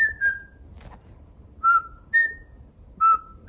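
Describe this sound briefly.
A person whistling by mouth to call a dog: a string of short notes and longer held notes that slide up and down in pitch, in phrases with short pauses between.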